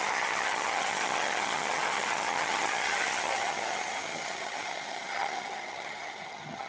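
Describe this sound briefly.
LNER InterCity 225 train of Mark 4 coaches passing close at speed.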